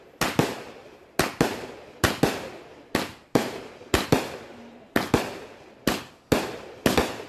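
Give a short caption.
A Pyro Packed 'Emoji' 100-shot, 500-gram firework cake firing shot after shot.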